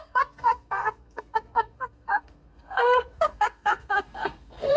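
A person laughing in a run of short, quick bursts, with a longer, louder peak of laughter about three seconds in.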